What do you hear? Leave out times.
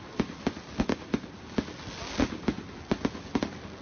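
Finale barrage of aerial firework shells launching and bursting in rapid succession.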